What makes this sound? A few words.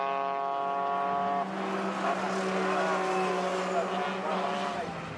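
race car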